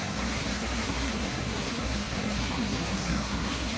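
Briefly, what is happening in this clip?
Free-flowing hot spring water pouring and splashing steadily into a stone basin and an indoor bath, a constant rushing sound.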